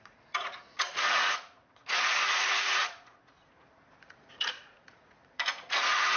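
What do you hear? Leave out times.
Ratchet wrench working fasteners loose in a series of short runs of rapid clicking.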